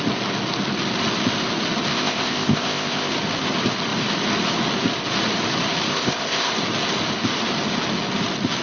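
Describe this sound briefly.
Heavy typhoon rain on a moving car, heard from inside the cabin: a dense, steady hiss of rain on the roof and windscreen and tyres on the wet road, with the engine running underneath.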